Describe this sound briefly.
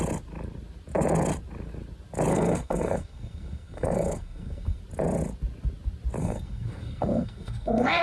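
A British Shorthair cat purring close up.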